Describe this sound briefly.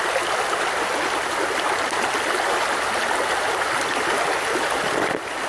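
Shallow creek water running steadily over its stony bed.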